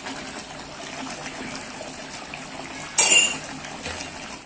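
Rendang sauce simmering in an aluminium wok, a steady low bubbling. About three seconds in, one sudden loud clink of a metal utensil against the wok, ringing briefly.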